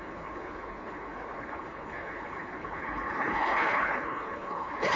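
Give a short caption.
Road and tyre noise heard from inside a moving car.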